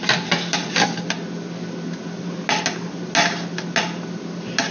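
Metal spoon clicking and tapping in a plastic cup of egg dye: a run of quick light clicks, then a few sharper single taps about two and a half and three and a half seconds in.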